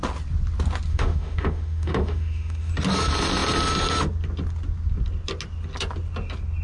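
Sharp clicks and taps of hands and a tool at a Honda Gold Wing windscreen's mounting bracket as its screws are undone, with a short mechanical whir, a little over a second long, about two and a half seconds in.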